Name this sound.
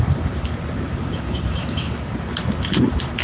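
candy wrapper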